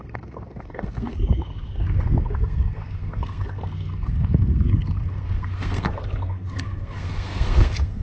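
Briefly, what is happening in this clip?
Water sloshing and trickling around a canoe.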